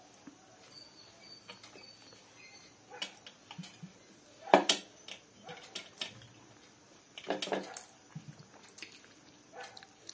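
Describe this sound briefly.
Close-miked eating sounds of a person eating chicken curry with roti and rice by hand.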